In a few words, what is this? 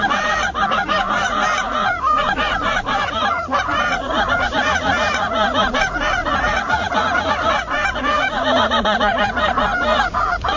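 goose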